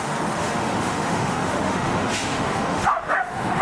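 A dog giving a few short, high yelps about three seconds in and once more near the end, over a steady background hiss.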